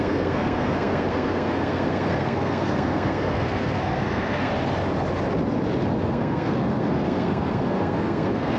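Motorcycle under way on the road: a steady engine drone under constant wind rush on the microphone.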